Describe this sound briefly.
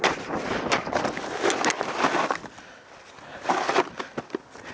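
Snowboard sliding and scraping over crusty snow, with scattered sharp knocks and clacks from the board.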